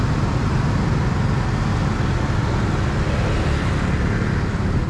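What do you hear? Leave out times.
Steady city street traffic noise heard from a moving vehicle, with a constant low rumble underneath.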